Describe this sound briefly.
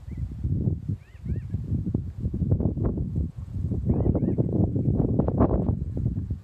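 Wind buffeting the microphone in uneven gusts, with a bird chirping faintly a few times.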